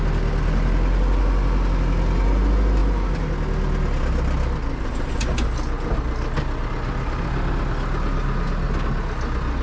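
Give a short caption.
Diesel engine of a New Holland HL95B backhoe loader running steadily, heard from inside the cab. Its pitch rises and falls as the machine works.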